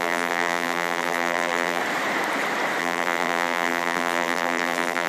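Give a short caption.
A swollen, muddy river in flood rushing steadily.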